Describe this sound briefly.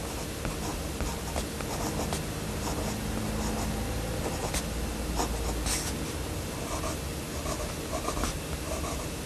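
Pencil scratching on sketchbook paper in runs of short, quick strokes, with an occasional light tap.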